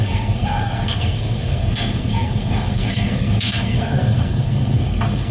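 A few sharp taps and clicks, roughly two seconds apart with one doubled, from a capuchin monkey's hands and feet on the rails and steps of an aluminium stepladder as it climbs. A steady low hum runs underneath.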